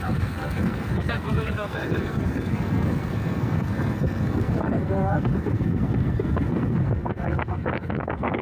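Wind rushing and buffeting over a phone's microphone on a moving motorcycle, a heavy low rumble that turns into rough, crackling gusts in the last few seconds.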